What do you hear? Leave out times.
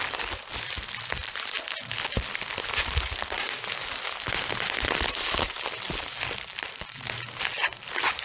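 Plastic bubble wrap crinkling and tearing.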